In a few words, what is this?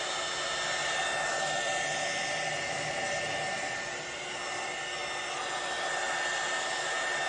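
heat gun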